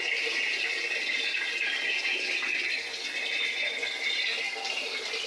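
Water draining out of a Panasonic top-load automatic washing machine's tub on the spin setting, a steady rush of running water that fades a little near the end; the drain stage before the spin-dry begins.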